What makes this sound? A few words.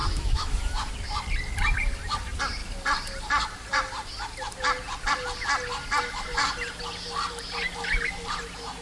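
bird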